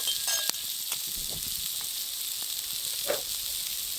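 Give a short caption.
Steak sizzling in oil on a flat iron skillet over an open wood fire.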